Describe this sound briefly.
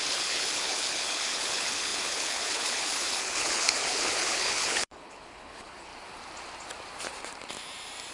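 Steady rush of running river water.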